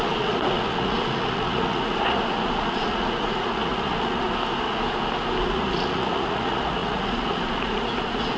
Raseiniai, Lithuania, sculpture
contact microphones on a metallic sculpture. raining.